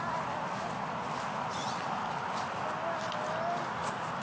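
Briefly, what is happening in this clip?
A toddler's wordless vocalizing: a few short, wavering high-pitched sounds, over a steady background hiss.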